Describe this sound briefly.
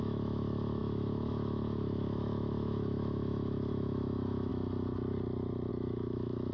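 Four-wheeler engine running at a steady speed, loud and even, with only slight shifts in pitch.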